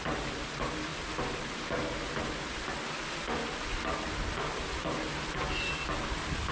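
Hiker's footsteps on a mountain trail, about two steps a second, over the steady rush of a valley stream. The stream's rush cuts off suddenly near the end, leaving only the footsteps.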